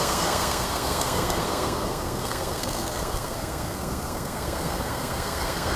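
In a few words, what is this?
ocean waves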